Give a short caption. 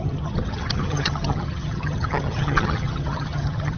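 Water trickling and lapping around a kayak's hull as it moves through shallow water, with many small ticks and splashes over a steady low rumble.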